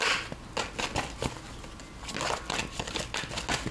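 A deck of tarot cards being shuffled by hand: short papery flicks and rustles of card sliding on card. The loudest comes just after the start, and a cluster follows about halfway through.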